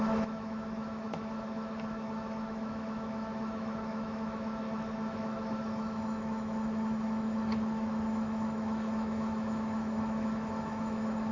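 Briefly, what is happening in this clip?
Five-axis dental milling machine's spindle running at a steady speed while a small end mill cuts a zirconia disc: a constant hum with several steady high tones over a hiss.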